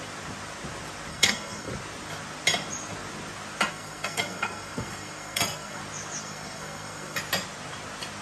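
Open-ended spanner clinking on the screw of a differential case spreader as it is turned back to release the spread on the differential case: a handful of sharp metal clicks, one to two seconds apart.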